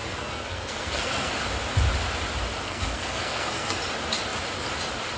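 Steady rushing noise of wind buffeting the microphone, with low rumbling gusts about one and a half seconds in, and a few faint clinks of a spoon against a glass near the end.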